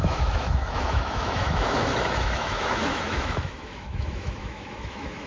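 Fast-flowing muddy river water rushing steadily, with wind buffeting the microphone. About three and a half seconds in, the sound drops to a quieter, fainter hiss.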